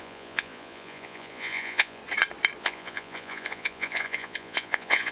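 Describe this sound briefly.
Irregular small clicks, taps and light clatter of hard plastic and metal parts being handled: the circuit board and plastic body of a Kadosh K4.1M wireless handheld microphone being fitted together by hand.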